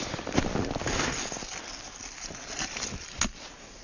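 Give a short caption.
Close handling noise of an ice angler moving about on snow and ice.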